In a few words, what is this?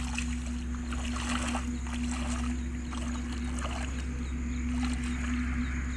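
water splashing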